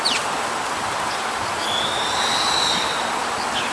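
Birds calling over a steady outdoor background hiss: a quick falling chirp just after the start, a drawn-out level whistle of about a second and a half in the middle, and another short falling chirp near the end.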